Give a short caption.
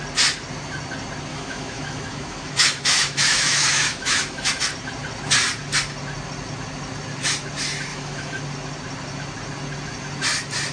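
Ford FE big-block V8 idling steadily, with short sharp bursts of air hiss from the air-ride suspension valves as the bags are filled and dumped.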